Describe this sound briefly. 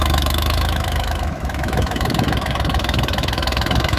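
New Holland 3630 tractor's three-cylinder diesel engine running steadily under load as its front dozer blade pushes soil, heard through a modified silencer.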